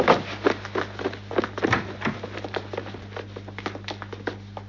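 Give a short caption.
Quick footsteps of several men running off.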